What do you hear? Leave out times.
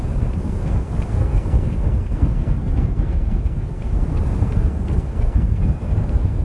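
Strong wind buffeting the microphone, a steady low rumble.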